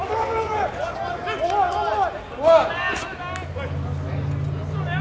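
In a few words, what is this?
catcher's mitt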